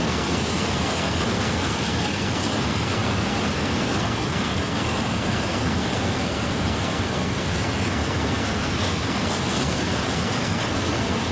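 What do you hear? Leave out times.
Freight train of open coal wagons passing close by, with a steady rumble of steel wheels on the rails.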